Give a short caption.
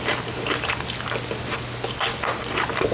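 A person eating rice noodles in curry with fresh greens.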